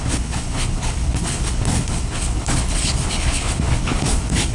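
Chalk writing on a blackboard: scratchy strokes broken by sharp taps as the chalk strikes the board, with about three louder ticks.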